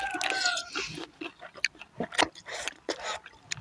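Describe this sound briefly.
Close-up chewing of spicy instant noodles, with many short wet mouth clicks.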